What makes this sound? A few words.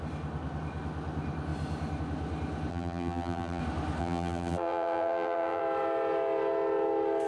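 train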